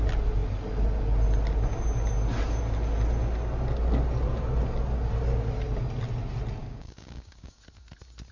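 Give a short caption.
Car driving with a steady low rumble of engine and road noise.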